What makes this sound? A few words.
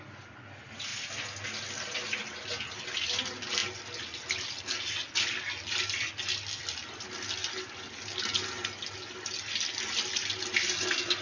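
water tap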